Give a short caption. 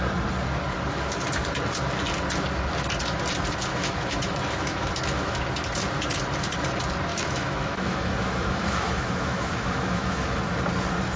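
Sauce sizzling and bubbling in a frying pan over a steady low hum.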